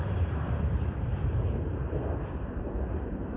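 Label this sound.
jet engine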